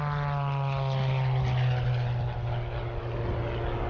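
Propeller-driven aerobatic plane flying past, its engine note falling in pitch over the first two or three seconds and then holding steady.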